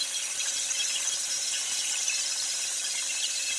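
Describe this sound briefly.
A small power tool running steadily.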